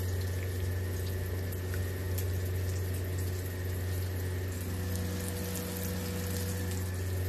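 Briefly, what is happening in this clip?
Fish-roe fritters frying in hot oil.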